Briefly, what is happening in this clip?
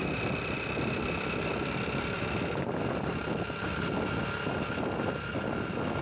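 Motorcycle engine running at riding speed, with wind rushing over the microphone.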